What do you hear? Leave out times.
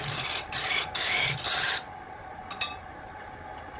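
A hand-held turning tool cuts into a spinning wooden spindle on a lathe, making a harsh scraping hiss.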